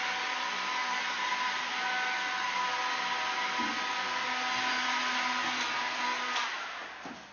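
Hot-air heat gun blowing steadily, its fan motor whining under a rush of air, warming a cold paint surface. It is switched off near the end with a click and runs down.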